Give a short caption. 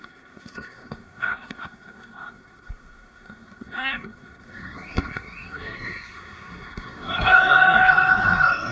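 Voices and clacks on a mine-train roller coaster.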